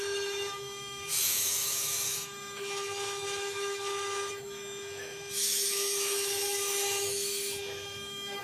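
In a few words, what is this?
CNC router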